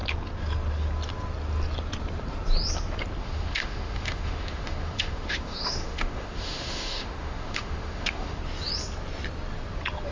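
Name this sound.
bird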